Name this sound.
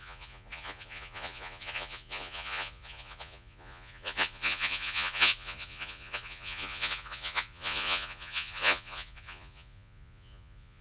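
plastic wrapper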